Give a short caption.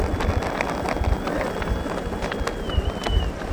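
Boosted electric skateboard rolling over rough parking-lot asphalt: a continuous wheel rumble with scattered clicks and knocks, and a faint, steady high whine from its electric drive.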